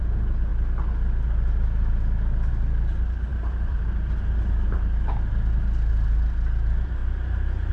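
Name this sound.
truck engine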